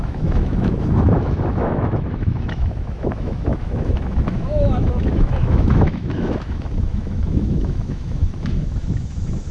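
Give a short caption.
Wind buffeting a helmet-mounted GoPro's microphone as a mountain bike rolls downhill over dirt singletrack, with many knocks and rattles from the bike over bumps.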